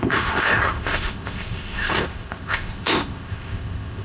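A deck of tarot cards being handled at a table: a few short, sharp card taps and flicks, loudest about two-thirds of a second in and again about three seconds in.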